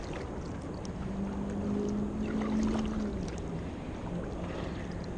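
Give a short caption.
Double-bladed kayak paddle strokes dipping and pulling through calm water, with light drips and splashes over a low rumble.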